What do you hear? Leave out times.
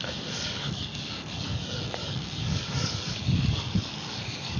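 Click-and-pawl drag of a fly reel ticking irregularly while a hooked fish is played on the line.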